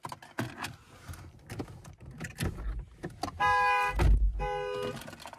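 2023 Chevrolet Malibu LT's horn blaring in three short honks about a second apart as the car alarm goes off, heard from inside the cabin. Before the honks come scattered clicks and knocks, and a loud thump falls just after the first honk.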